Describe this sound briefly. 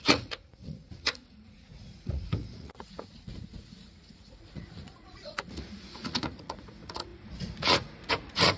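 Hex key turning the steel bolts that clamp a rowing machine's water tank at its rim: bursts of sharp metallic clicks and scraping as the key is worked and repositioned on the bolts, with quieter pauses between.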